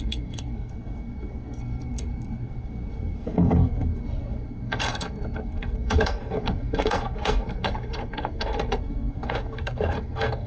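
Irregular light clicks and clinks of small metal hardware and cable being handled at a battery's screw terminal, with a duller knock about three and a half seconds in and a busier run of clicks after it.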